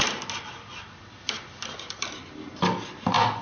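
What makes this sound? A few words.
handling noise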